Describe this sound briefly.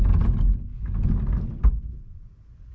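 An Iceco backpack camping cot with an aluminum frame being set down on a camper floor.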